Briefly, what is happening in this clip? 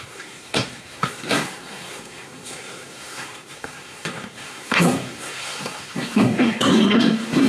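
Scattered knocks and clatter of kitchen work, with soft thuds and rubbing as a large mass of yeast dough is pressed and folded on a floured table.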